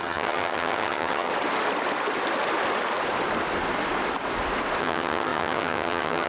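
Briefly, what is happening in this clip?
A shallow stream running over rocks: a steady rush of flowing water.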